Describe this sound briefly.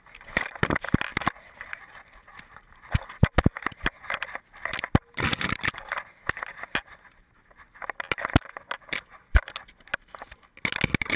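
Rubbing and knocking noise from a camera worn by a dog moving through snow and brush.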